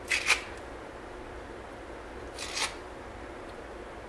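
Kitchen knife slicing pieces off an avocado held in the hand: soft, short scrapes, two close together near the start and another just under three seconds in.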